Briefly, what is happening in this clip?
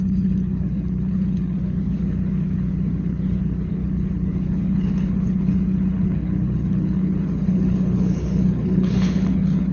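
A steady mechanical hum at one constant pitch over a low rumble.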